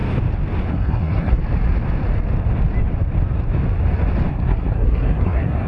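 Wind buffeting the camera microphone: a steady, gusting low rumble.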